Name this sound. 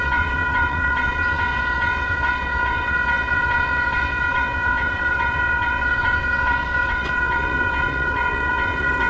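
crossing bell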